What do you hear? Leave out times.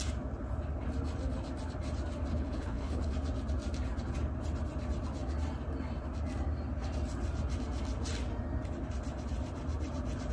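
Plastic fine-tooth comb scratching and rubbing through hair against a dry, flaky scalp, in many short repeated strokes, over a low steady hum.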